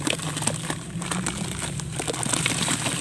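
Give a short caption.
Packed dry sand and mud crumbling by hand and pouring into foamy water in a plastic basin.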